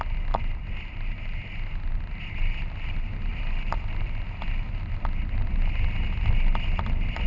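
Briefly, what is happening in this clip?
Car driving along a gravel dirt road: a steady low rumble of tyres and wind.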